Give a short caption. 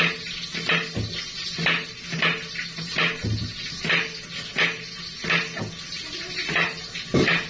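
Kitchen knife chopping vegetables on a plastic cutting board.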